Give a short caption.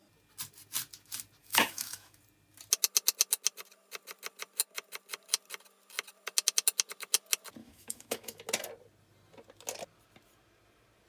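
Kitchen knife chopping lettuce on a wooden chopping board.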